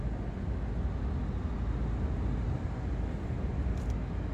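Steady low rumble of a car driving along a highway, with tyre and engine noise heard from inside the cabin.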